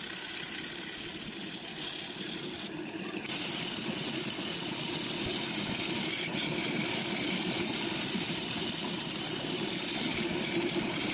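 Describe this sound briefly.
Wood lathe running with a turning tool cutting the spinning wood: a steady motor hum under a loud hissing scrape, changing abruptly a few times.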